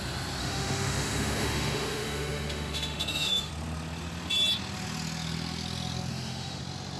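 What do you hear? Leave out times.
Traffic on a mountain road: a bus engine running as it comes up the bend, with two short horn toots.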